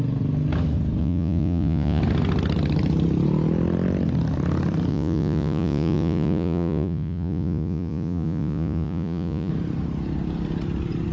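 Motorcycle engine under way, revving up in two rising pulls about one and a half and three and a half seconds in, then easing off and running steadily. The sound cuts off abruptly near the end.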